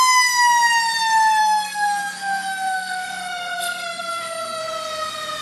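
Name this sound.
siren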